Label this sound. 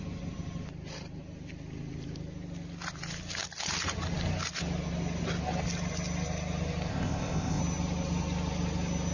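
car engine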